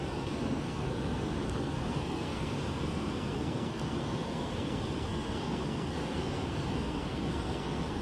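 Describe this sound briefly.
Water pouring over a low river spillway dam and churning in the pool below, a steady rushing with no breaks.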